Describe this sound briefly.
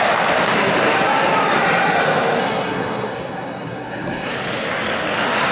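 Fight crowd shouting and calling out, many voices at once with no clear words.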